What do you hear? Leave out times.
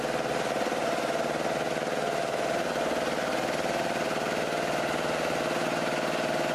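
Steady machine hum with several held tones, its pitch and mix changing abruptly several times.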